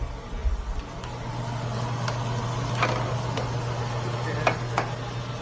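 Sambal frying in a wok, with a spatula knocking and scraping against the pan a few times in the second half, over a steady low hum. There are a few soft bumps under a second in.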